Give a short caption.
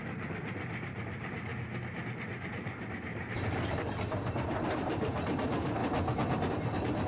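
Excavator-mounted jaw crusher bucket running, a dense rapid clatter of concrete and stone being broken in its jaws, over the excavator's engine.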